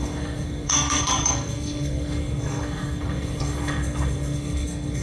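A metal spoon clinking and tapping against a skillet in a quick cluster about half a second in, as a heaping tablespoon of flour goes into the oil for gravy. A steady hum runs underneath.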